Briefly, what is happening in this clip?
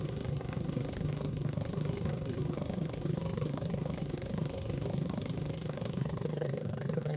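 Small outrigger fishing boat's engine running steadily with a regular throb.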